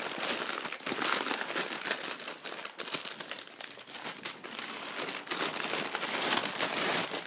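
Packing paper being crumpled and pulled out of a cardboard shipping box by hand: a busy, irregular crackling and rustling throughout.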